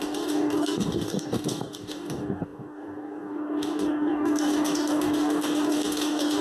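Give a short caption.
Plastic abacus beads clicking in quick runs as fingers flick them.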